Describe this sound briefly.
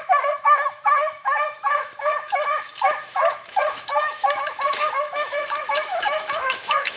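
Beagles baying on a rabbit trail, a fast run of short, overlapping calls from more than one hound.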